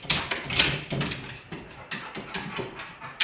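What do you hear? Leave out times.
Labrador retriever pawing and scratching at a wire cage over a wooden board: irregular rattling, clicking and scraping, in busy flurries.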